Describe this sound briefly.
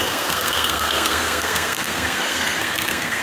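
HO scale model freight train rolling past on sectional track: a steady, busy clicking rattle of small metal wheels over the rail joints.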